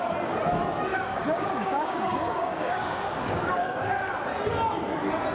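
Basketball bouncing on a hardwood gym floor during play, under the steady talk and shouts of many spectators and players echoing in the gymnasium.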